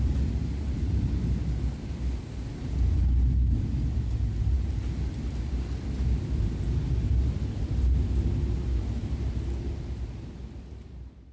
Sound effects > Natural elements and explosions
THUN-Samsung Galaxy Smartphone, MCU Booms Nicholas Judy TDC
Thunder booms in distance.
thunder, Phone-recording, distance